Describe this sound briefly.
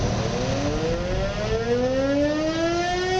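A heavy vehicle engine, taken to be the fire engine's, runs with a steady rumble.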